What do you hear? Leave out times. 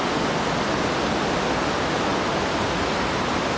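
Steady rushing of falling water from an indoor waterfall, an even hiss with no breaks.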